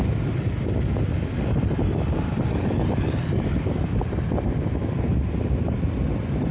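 Wind buffeting a phone microphone on a moving motorcycle, with motorcycle engines running under it as a steady low rumble.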